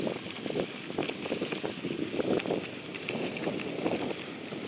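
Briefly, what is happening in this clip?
Wind buffeting the microphone of a moving bicycle.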